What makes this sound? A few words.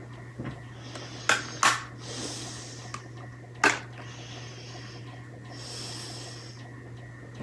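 breathing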